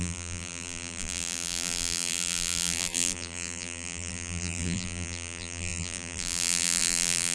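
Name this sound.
fishing reel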